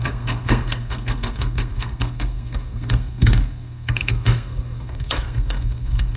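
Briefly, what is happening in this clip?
Irregular light clicks and scrapes of small metal parts on a stainless-steel plate as screws are fitted by hand to fix a water-cooling block to it, over a low steady hum.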